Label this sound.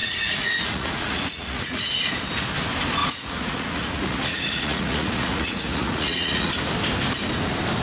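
freight train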